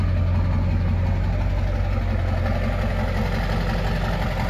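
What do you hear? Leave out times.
Ford 7.3-litre Power Stroke turbo-diesel V8 starting for the first time through a freshly fitted 4-inch straight-pipe exhaust.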